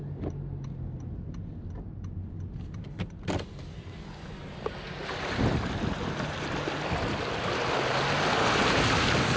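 Car driving through floodwater on a street: a quiet engine hum at first, then from about halfway the hiss and splash of the front tyre throwing up spray, building to a loud peak and cutting off about a second before the end.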